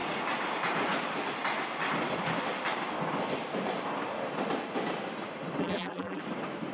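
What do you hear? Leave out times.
Container freight train wagons rolling past at close range, wheels clattering steadily over the rail joints.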